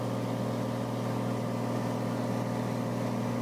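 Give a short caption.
Cessna light aircraft's engine and propeller droning steadily, heard from inside the cabin.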